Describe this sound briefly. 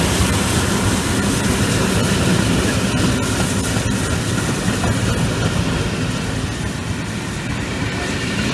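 Class 01 express steam locomotive 01 202 running past with its passenger train, the coaches' wheels rolling over the rails.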